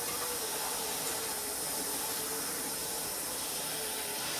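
Hand-held gas torch burning with a steady hiss, heating an AR-15's free-float tube to loosen the Loctite on its threads.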